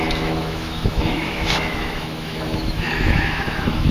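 Rustling and low thumps as a freshly caught channel catfish is handled and lifted off the grass, over a steady low hum.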